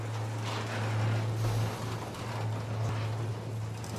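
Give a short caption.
Street sweeper truck engine running steadily.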